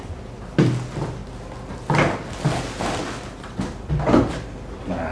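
Unboxing: a plastic-wrapped drip coffee maker is pulled out of its cardboard box, with rustling and crinkling of the plastic bag and cardboard and four or so sudden knocks and scrapes as it is handled.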